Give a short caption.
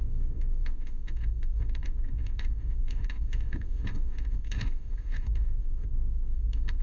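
Suzuki Jimny driving, heard as a steady low rumble of engine and road noise.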